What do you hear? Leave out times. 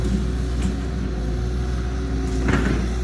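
Cat 314 tracked excavator running under load, its diesel engine and hydraulics making a steady drone with a constant whine, while it pushes over and breaks up trees: scattered sharp cracks and snaps of wood.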